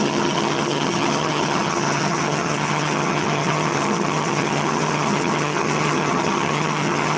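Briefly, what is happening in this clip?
Electric grinding mill running steadily as it grinds mole paste, a constant motor hum with grinding noise.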